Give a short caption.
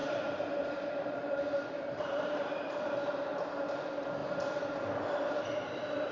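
Table tennis hall ambience.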